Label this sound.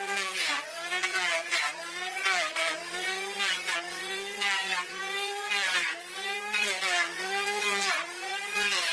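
motor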